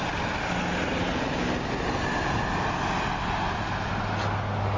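Pickup truck towing a travel trailer passing on a two-lane highway: a steady rush of tyre and road noise with a low engine hum that drops lower in pitch near the end.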